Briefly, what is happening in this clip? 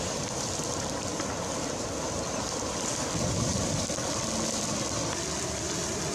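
Wood fire crackling with scattered small pops over a steady rushing noise.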